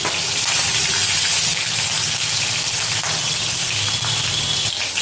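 Chopped green chillies frying in hot oil with mustard seeds and cumin in a steel kadai: a steady sizzling hiss with a few sharp crackles.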